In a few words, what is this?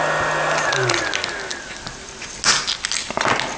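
phone glass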